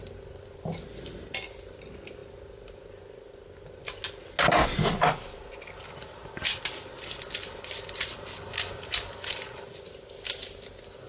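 Small metallic clicks and scrapes as a key is worked into a DOM IX lock cylinder and its parts are handled, with one louder metal clatter about four and a half seconds in. A faint steady hum runs underneath.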